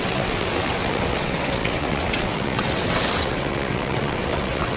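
Steady rushing of flowing river water, an even noise that fades in at the start and holds level throughout.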